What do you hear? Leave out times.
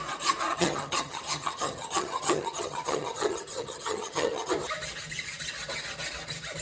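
A rasp scraping rapidly back and forth over a wooden hatchet handle, shaping the wood in quick, steady strokes.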